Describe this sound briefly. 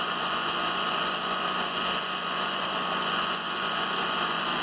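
Timberking 2000 band sawmill running steadily, its engine and band blade giving a constant mechanical drone with a faint wavering whine.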